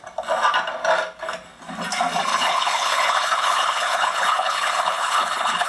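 Scraping and rattling as debris and rubbish are pulled out of the cavity under a bathroom floor. From about two seconds in, a steady rushing noise takes over.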